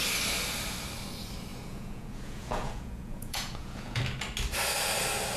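A man's heavy sigh blown into a close microphone, a few keyboard key clicks, then a second long sigh about four and a half seconds in; the sighs are of frustration.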